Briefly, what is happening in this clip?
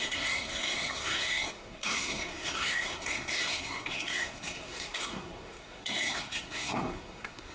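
A wooden spoon stirs sugar into instant coffee in a stainless steel saucepan, making a continuous irregular scraping and swishing against the bottom and sides of the pot.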